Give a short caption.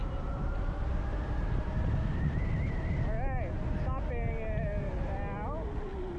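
Spark Cycleworks Javelin 8 kW electric motorbike's motor whining as it accelerates.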